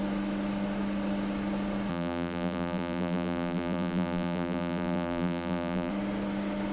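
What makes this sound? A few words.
electric motor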